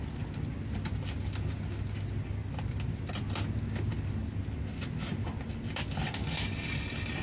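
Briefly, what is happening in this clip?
A plastic courier mailer wrapped in packing tape being cut and pulled open by hand: scattered sharp clicks and plastic crinkles from the tape, cutter and wrapping, over a steady low hum.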